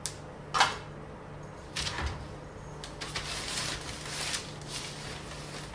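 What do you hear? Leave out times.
Drawing tools handled on a paper-covered workbench: a compass, a flexible ruler, a steel ruler and a pencil making irregular taps, clicks and scrapes.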